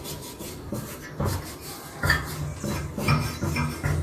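A cloth rubbing over a blackened sheet-metal clock frame in repeated, uneven wiping strokes.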